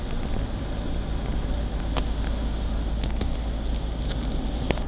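Steady low rumble and road noise of a car driving, with a few sharp clicks between about two and four and a half seconds in.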